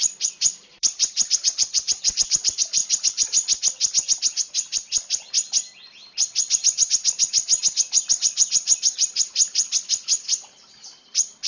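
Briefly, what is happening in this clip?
Female brown-throated sunbird singing long, tight runs of fast, sharp, high notes.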